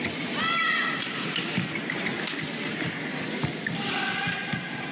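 Badminton rally: rackets hitting the shuttlecock in a few sharp cracks, about a second or so apart. Two short squeaks, one about a second in and another near the end, fit players' shoes on the court mat.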